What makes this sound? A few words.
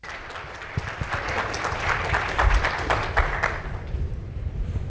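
applause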